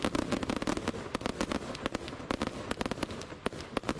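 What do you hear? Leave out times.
Fireworks display: a continuous barrage of aerial shells and ground-launched fireworks bursting in rapid, overlapping bangs.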